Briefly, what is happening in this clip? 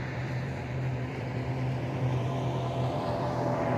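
Speedboat engine passing along the river.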